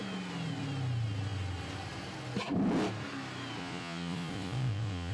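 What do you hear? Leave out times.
Dodge Charger SRT8's Hemi V8, heard up close at its open cone air filter, idling steadily.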